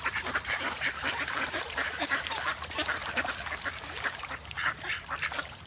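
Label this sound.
duck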